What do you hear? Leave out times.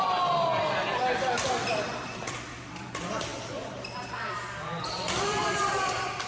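Badminton hall din: sharp cracks of rackets hitting shuttlecocks and knocks from play across several courts, with voices calling and chatting, all echoing in a large hall. A steady low hum runs underneath.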